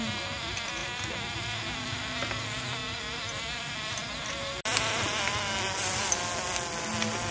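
Flying insects buzzing close by, several wavering tones weaving over one another. Just before four and a half seconds in there is an abrupt cut, and the buzz carries on slightly louder.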